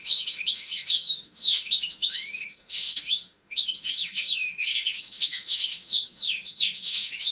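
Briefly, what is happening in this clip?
European goldfinch singing: long bouts of fast, tinkling twitters and trills, broken by a few brief pauses.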